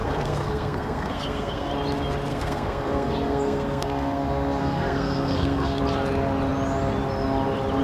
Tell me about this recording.
recording ducks and geese at the lagoon